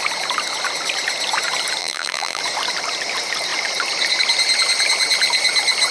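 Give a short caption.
A small forest stream trickling and burbling steadily.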